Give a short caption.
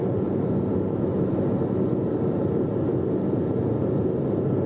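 Steady cabin noise inside an Eclipse 500 very light jet in flight: airflow over the airframe and the hum of its twin Pratt & Whitney Canada PW610F turbofans.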